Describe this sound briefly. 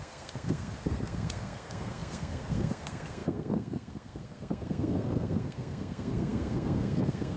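Wind buffeting the microphone in irregular gusts.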